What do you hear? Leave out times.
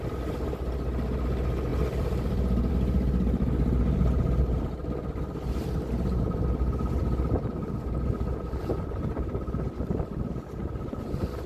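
Pilot boat's engine running steadily, heard on board, with a steady high whine over a deep rumble, and water rushing past the hull.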